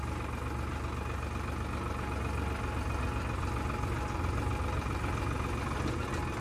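Tractor diesel engine running steadily while driving along a dirt track, heard from the driver's seat right by its upright exhaust stack. A brief rattle comes near the end.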